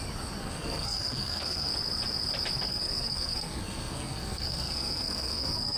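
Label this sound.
insects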